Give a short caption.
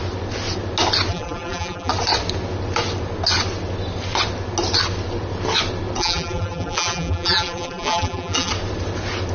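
A spoon stirring and tossing spice-coated jackfruit pieces in a metal pan.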